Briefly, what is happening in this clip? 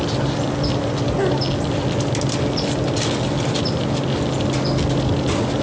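Eleven-week-old chickens in a mixed flock.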